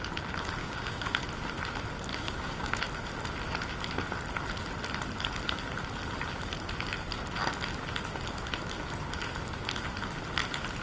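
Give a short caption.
Underwater ambience recorded by a camera sitting on a kelp-covered seabed: a steady faint hiss with dense, irregular crackling clicks, like fat frying.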